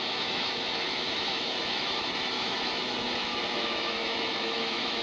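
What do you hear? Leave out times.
Small engine of a six-wheeled amphibious ATV running steadily, a loud, even rushing noise.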